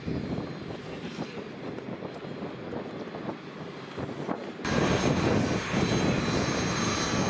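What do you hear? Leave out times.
Aircraft engines running on an airfield, with wind noise.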